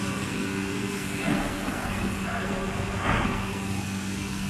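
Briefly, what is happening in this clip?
Factory floor noise: a steady machine hum made of several low tones under a hiss of moving air, from the machinery and large fans of a guitar factory's metal shop.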